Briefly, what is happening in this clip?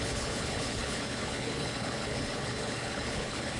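Sanding block rubbing back and forth over cured body filler, a continuous scratchy rasp of abrasive on filler. Underneath runs a steady hum with a constant high whine.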